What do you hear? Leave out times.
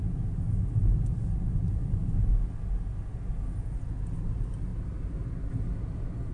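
Steady low road and engine rumble inside the cabin of a moving car.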